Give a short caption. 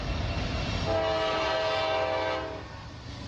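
Freight train passing at close range.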